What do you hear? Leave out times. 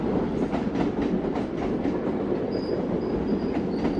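A New York City subway train pulls out and accelerates away.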